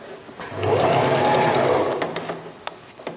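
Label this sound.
sewing machine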